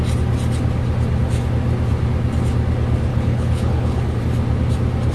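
Sandpaper rubbing on the cut end of a brake line tube held in a bench vise, deburring it: short, irregular rasping strokes over a steady low hum.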